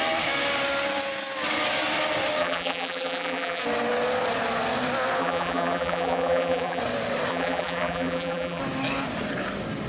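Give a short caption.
A pack of Super 1600 rallycross cars racing, with their 1.6-litre four-cylinder engines revving hard together. Several engine pitches at once rise and fall as the cars accelerate and lift through the corners.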